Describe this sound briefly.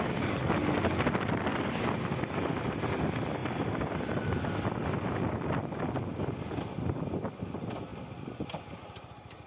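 Motorcycle riding along a road, its engine running under heavy wind rush on the microphone.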